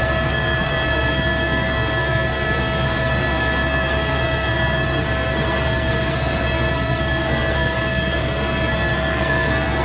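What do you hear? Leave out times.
Helicopter cabin noise in steady cruise flight, heard from inside the cabin: a loud, even low drone from the rotor and engine, with several steady whining tones above it.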